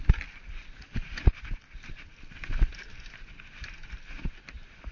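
Mountain bike descending a rough dirt forest trail at speed: steady tyre and rushing noise with irregular sharp knocks and rattles as the bike hits roots and bumps, the loudest knocks about a second and a half and nearly three seconds in.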